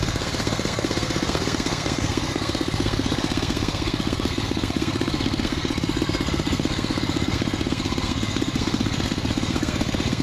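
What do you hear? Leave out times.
Engine of a homemade circular sawmill running with a fast, rattling beat.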